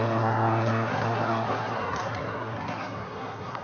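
Traffic noise from a busy road: a passing vehicle, loud at first and fading steadily as it moves away. Its low engine hum dies out about three seconds in.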